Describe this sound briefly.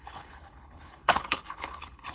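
A small cardboard product box being handled and opened: irregular paperboard rustling, scraping and clicks, with a few sharper snaps.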